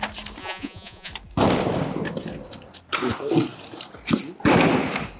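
Irregular gunshots: about half a dozen loud reports, each with a short echo, among fainter cracks.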